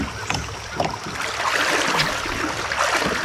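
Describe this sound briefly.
River water lapping and sloshing against a kayak's hull, with many small splashes and knocks.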